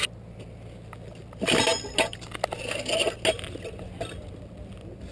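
Handling noise of a GoPro camera in its plastic housing being gripped and set on its mount: scrapes and sharp clicks, with a loud rustling clatter about one and a half seconds in, over a faint steady low hum.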